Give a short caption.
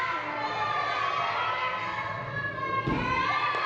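Many children's voices shouting and cheering for a gymnast on the uneven bars.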